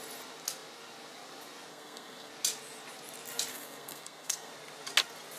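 Sheet-metal box and spray-paint can being handled: about five sharp, isolated metallic clicks and clinks, the loudest a little after four and a half seconds in.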